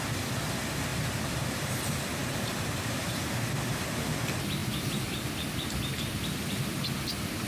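Steady rushing noise of flowing river water. About halfway through, a quick run of high chirps, roughly five a second, is followed by a couple of sharp clicks.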